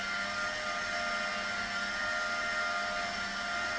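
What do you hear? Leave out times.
Tubular motors of three motorized blackout roller shades running together as the shades roll up: a faint, steady electric hum with a few held tones.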